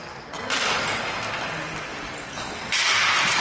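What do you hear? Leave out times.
Ball hockey play in an echoing hall.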